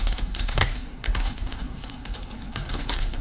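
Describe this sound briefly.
Fast typing on a backlit computer keyboard: quick runs of key clicks broken by short pauses, over a steady low hum.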